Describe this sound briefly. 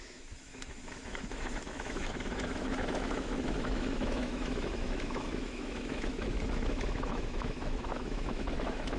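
Mountain bike riding dirt singletrack: tyres rolling and rattling over the trail with wind noise on the camera microphone.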